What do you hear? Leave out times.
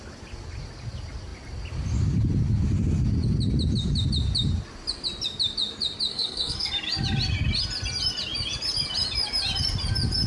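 Small songbirds chirping: repeated high chirps.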